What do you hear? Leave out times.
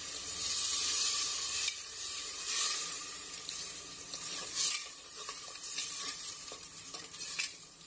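Water splashed into hot oil and yogurt masala in an aluminium pressure cooker, sizzling in bursts, with a steel spoon stirring and clinking against the pot.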